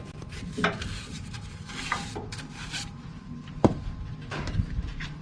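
Rubbing and scrubbing on the bare steel floor of a stripped bus as the metal is cleaned back with turpentine, with scattered clicks and knocks and one sharp knock about four seconds in.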